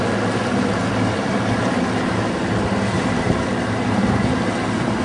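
Boat engine running steadily with an even low hum, under a broad wash of wind and water noise.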